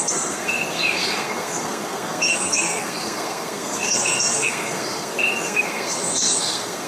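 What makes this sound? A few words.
bird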